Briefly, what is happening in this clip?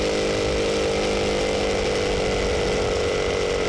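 Motorcycle engine running steadily at speed, loud and close, over a steady rush of noise.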